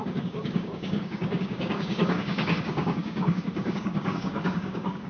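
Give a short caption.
A steam-hauled train, headed by the British Railways Standard 9F 2-10-0 steam locomotive, running past.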